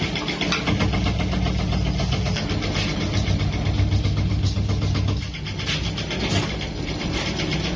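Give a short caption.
Sheet-metal press forming a steel tray, its motor running with a steady machine hum.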